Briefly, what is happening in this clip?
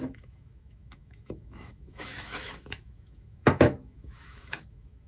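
Rotary cutter rolling along the edge of an acrylic ruler, slicing through the layered fabric of a pieced quilt block on a cutting mat.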